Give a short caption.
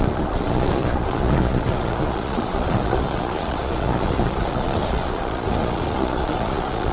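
Passenger train running along the track, heard from an open coach window: a steady rumble of wheels on rail with rushing air.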